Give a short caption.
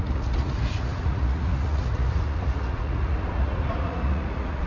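Steady street noise of passing road traffic, dominated by a continuous low rumble, with faint scattered clicks.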